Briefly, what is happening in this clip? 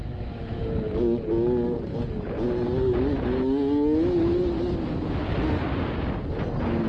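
Small youth dirt bike engine revving hard, as heard from the bike itself. Its pitch climbs and drops back several times as the rider works the throttle and gears.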